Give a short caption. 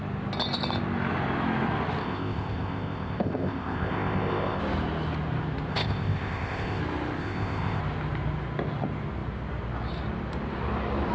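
An engine running steadily, with a few light metallic clinks.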